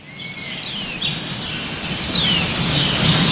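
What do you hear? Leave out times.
Forest ambience fading in.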